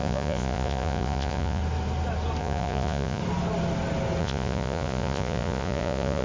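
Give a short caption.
Bus engine and drivetrain heard from inside the cabin while driving: a steady low drone with a thinner whine above it that drifts slowly in pitch.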